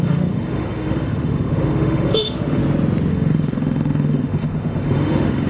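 Motorcycle engine running under way, heard from the bike itself, with a brief horn toot about two and a half seconds in.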